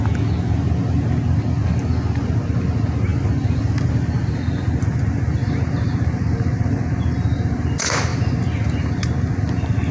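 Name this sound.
air rifle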